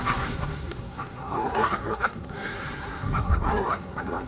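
Geese honking repeatedly, in several bursts of short calls.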